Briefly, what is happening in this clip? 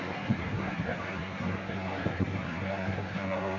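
Motorboat engine running steadily under way.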